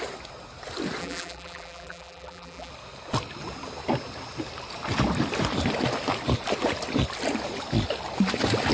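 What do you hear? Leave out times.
A beagle paddling through shallow river water.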